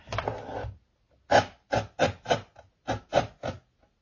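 Paper trimmer's sliding cutter running along its rail and cutting a thin strip off a die-cut card: one longer stroke, then a run of about eight short quick strokes.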